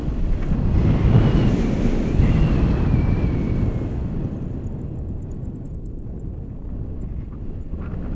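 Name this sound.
wind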